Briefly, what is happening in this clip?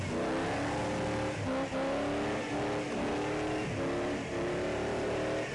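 Full-size Ford Bronco's engine revving hard and repeatedly under load as the truck climbs a snowy trail, the pitch rising and falling.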